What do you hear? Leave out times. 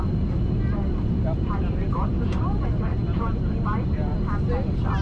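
Steady low roar of cabin noise inside a Boeing 747-400 in flight, with a faint high steady whine over it. Indistinct passenger chatter is heard under the noise.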